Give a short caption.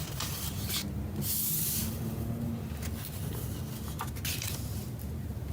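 Sheets of paper being handled and laid down one after another on a flat surface: irregular short papery swishes and taps.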